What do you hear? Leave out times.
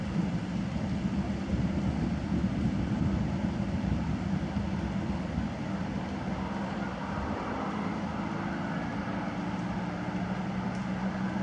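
Steady low rumble of distant road traffic.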